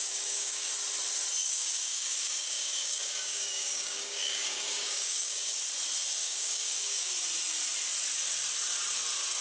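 Circular saw mounted under a homemade table saw, running and cutting through a melamine-faced particleboard strip on a crosscut sled: a steady, loud, hissing saw-cut noise with a faint wavering tone in it. It cuts off suddenly near the end.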